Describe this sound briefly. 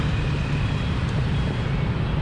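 Steady rush-hour street traffic, engines and tyre noise, with a heavy low rumble.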